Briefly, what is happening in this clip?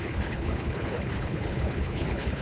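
Russell & Company steam traction engine running on the move: a steady low rumble.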